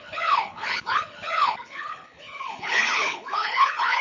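Children's voices chanting together in short shouted phrases that rise and fall, about one a second.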